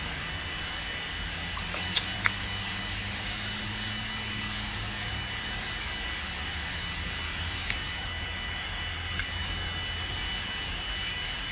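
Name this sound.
background noise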